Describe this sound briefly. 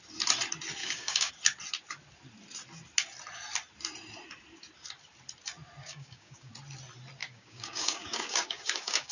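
A sheet of paper being folded and creased by hand: quick, crisp rustles and clicks.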